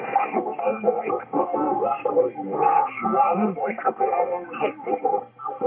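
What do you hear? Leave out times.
Single-sideband voice from an Icom IC-7610 transceiver, thin and band-limited.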